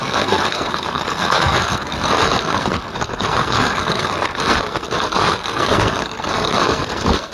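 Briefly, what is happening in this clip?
Thin plastic bag crinkling and rustling as a new cabin air filter is pulled out of its packaging.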